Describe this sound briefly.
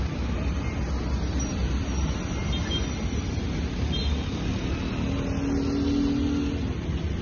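Busy street traffic: a steady rumble of motorbike and car engines passing.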